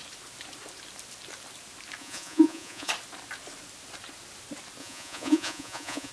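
Small dog making two short, low vocal sounds, about two and a half and five and a half seconds in. A sharp click comes just after three seconds, with light scattered ticks from the dog moving on the cushion.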